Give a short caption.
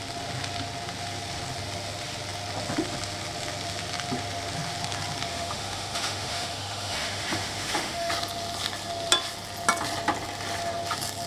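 Fish and chopped vegetables sizzling in a stainless-steel pan while being stirred, the spatula scraping and clicking against the pan now and then, over a steady hum.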